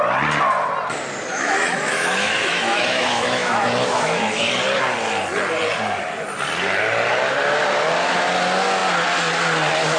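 Modified off-road 4x4's engine revving hard, its pitch repeatedly rising and falling, over the noise of tyres spinning and churning loose dirt.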